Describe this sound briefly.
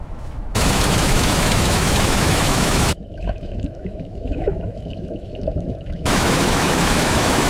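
Small mountain waterfall rushing down a rocky gully, a steady full rush of water that cuts in and out abruptly several times. In the quieter gaps between these stretches there is a run of rapid clicks.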